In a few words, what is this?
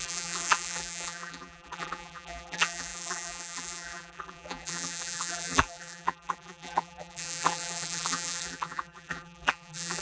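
spinning wheel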